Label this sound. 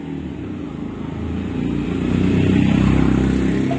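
vehicle engine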